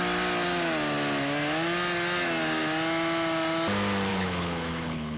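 Echo gas chainsaw running at high revs while cutting through a log, its pitch dipping and rising as the chain bites into the wood. The sound shifts abruptly about four seconds in, then fades out near the end.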